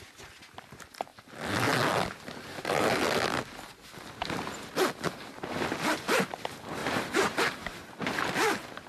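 Zipper on the canvas wall of an ARB awning room being pulled along: two long zips about one and a half and two and a half seconds in, then a string of short, jerky zipping strokes.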